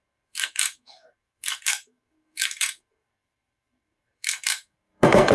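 Metal ice cream scoop's spring-loaded release lever clicking in pairs, squeezed and let go, four times about a second apart, as it scoops soap batter. Near the end a much louder, fast run of pulses cuts in.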